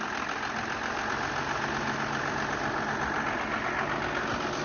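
5.9 Cummins 12-valve inline-six turbo diesel running steadily at idle just after it fires up for its first start, a sign that its previously stuck P7100 injection pump rack is now free and delivering fuel.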